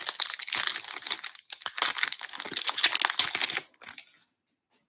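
Foil wrapper of a Bowman baseball card pack being torn open and crinkled by hand: two spells of dense crackling, about two seconds each, the second ending about four seconds in.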